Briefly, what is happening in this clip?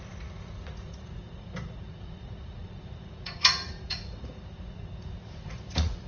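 Electric stand mixer running steadily at its low 'stir' speed, mixing chocolate cake batter.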